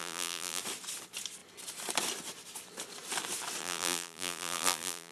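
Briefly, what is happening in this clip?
Thin plastic bag crinkling and rustling on and off as a metal microscope mount is unwrapped from it.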